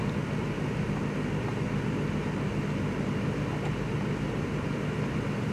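Steady low mechanical hum of room background noise, even throughout, with no distinct handling sounds.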